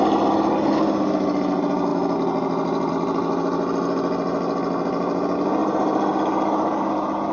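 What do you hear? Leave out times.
Electric motor and geared drivetrain of a radio-controlled scale rock crawler whining as it climbs over rocks.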